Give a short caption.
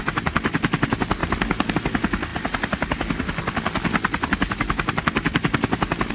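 Quadcopter drone's propellers running steadily, a dense, rapid pulsing with no change through the flight.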